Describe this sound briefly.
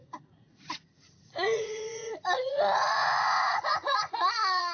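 A young woman wailing and sobbing in acted grief: broken crying.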